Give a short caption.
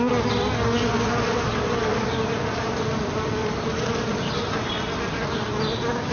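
Honeybees buzzing at a hive entrance: a steady hum of many wings.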